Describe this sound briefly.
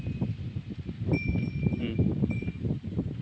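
A bell on an Ongole bull's neck ringing a few times at irregular moments as the bull shifts about, over low rustling and shuffling.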